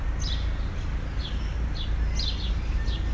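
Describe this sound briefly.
Small birds chirping over and over in short, quick, falling notes, over a steady low rumble.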